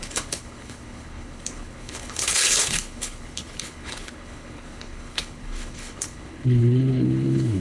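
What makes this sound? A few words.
foil wrapper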